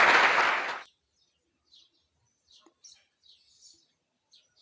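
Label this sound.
noise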